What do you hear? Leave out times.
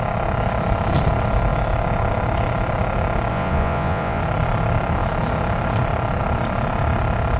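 A steady evening chorus of insects, a constant high buzz with fainter lower tones, over a low, even rumble.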